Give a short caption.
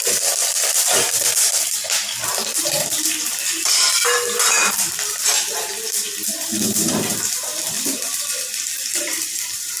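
Rice-batter pancake (chitau pitha) sizzling in an oiled nonstick frying pan under an upturned steel bowl used as a lid: a steady high hiss.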